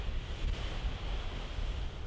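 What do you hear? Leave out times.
Storm surf churning and breaking against a concrete sea wall, with heavy wind buffeting the microphone; the swell is driven by a hurricane offshore.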